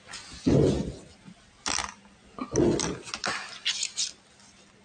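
A few scattered dull thumps and sharp clicks over a faint steady hum, typical of someone handling things near the microphone.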